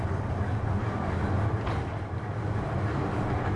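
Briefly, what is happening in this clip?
Kintetsu Nishi-Shigi Cable funicular car (Ko 7 type, No. 8) running downhill, heard from inside the car: a steady low rumble of wheels on the rails, with a few sharp clicks.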